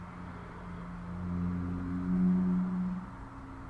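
A faint, steady low hum of a few tones that swells louder in the middle and dies down again near the end.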